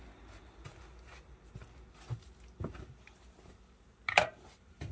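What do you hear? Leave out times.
Handling noise as hands work inside a small locomotive's wooden body: irregular knocks, clatter and rubbing.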